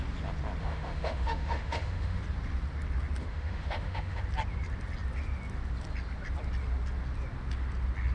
frankfurt, untermainkai, schwäne an der promenade
schwäne am nachmittag an fussgängerpromenande am main
soundmap nrw: social ambiences/ listen to the people - in & outdoor nearfield recordings